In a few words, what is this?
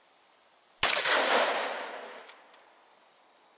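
gunshot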